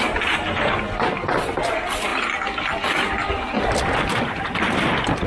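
Plastic bags full of empty aluminum cans being handled and shifted in a pickup truck bed: a steady run of irregular clattering and crinkling.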